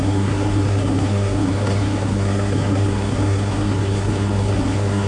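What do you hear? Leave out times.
A steady low mechanical hum, unchanging throughout.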